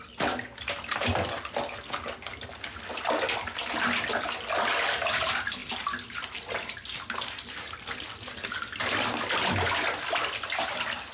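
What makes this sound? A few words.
bathwater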